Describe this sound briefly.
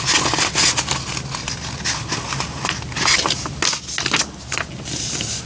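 A sheet of paper being handled and folded into a paper airplane: irregular crinkling and rustling with sharp creasing strokes.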